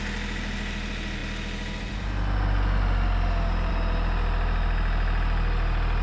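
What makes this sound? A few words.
tractor engine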